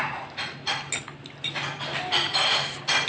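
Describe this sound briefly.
Metal fork clinking and scraping against a glass plate in a scattered series of short clicks as food is picked up.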